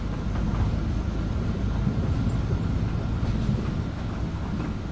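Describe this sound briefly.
Inside a city bus under way: steady engine and road rumble, with a faint steady whine and occasional short rattles and knocks from the body and fittings.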